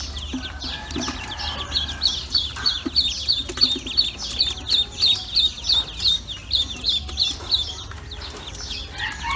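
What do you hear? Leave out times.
A brood of about a dozen newly hatched ducklings peeping.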